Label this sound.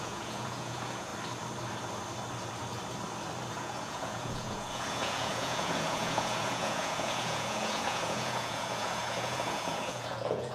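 bath tap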